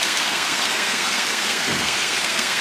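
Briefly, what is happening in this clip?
Ripaljka waterfall at its thin autumn flow: water falling and sliding over mossy rock into a pool, a steady rushing splash.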